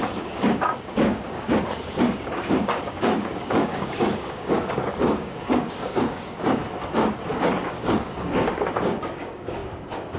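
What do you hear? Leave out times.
Steam locomotive getting under way.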